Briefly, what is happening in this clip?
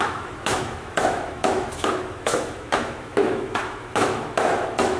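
Boot heels and soles tapping and scuffing on a dance platform in Mexican folklórico valseado footwork.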